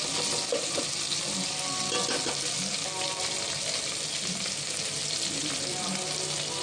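Sliced onions, tomatoes and green chillies sizzling steadily in hot oil in an aluminium pot. A steel spoon knocks and scrapes against the pot a few times in the first couple of seconds.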